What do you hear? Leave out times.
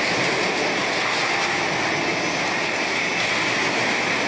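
Snack chip production line machinery running: dough-sheeting rollers, cutter and conveyors make a steady, unbroken machine noise.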